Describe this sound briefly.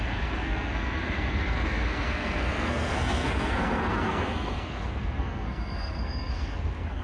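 Outdoor street ambience: a steady low rumble.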